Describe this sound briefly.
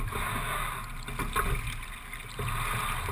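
Single racing scull being rowed at a steady low rate of 17–18 strokes a minute.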